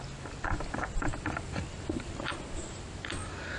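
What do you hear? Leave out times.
A dozen or so soft, irregular clicks and ticks while a squeeze water filter is being handled and tried out.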